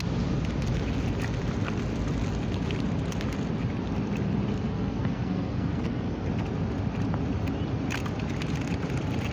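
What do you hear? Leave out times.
Small rustles and clicks from a mesh keep net full of fish being handled, over a steady rumbling background noise.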